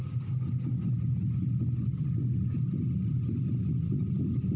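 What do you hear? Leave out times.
Steady low rumble of moving air, with a faint hum underneath.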